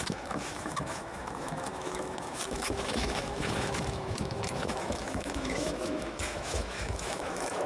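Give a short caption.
Scattered light metallic clicks, clinks and scrapes from aluminium solar-panel mounting clamps and rail hardware being handled and locked in place.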